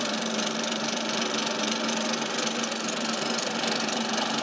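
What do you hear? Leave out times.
A 35mm film projector and projection-booth machinery whirring steadily, with a few sharp clicks and knocks as film is threaded through the projector's gate and rollers.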